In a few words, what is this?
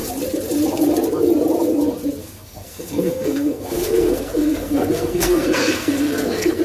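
pigeon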